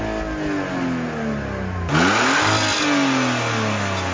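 Car engine revved twice: the first rev falls away early on, then a quick sharp rev about two seconds in climbs and slowly settles back down.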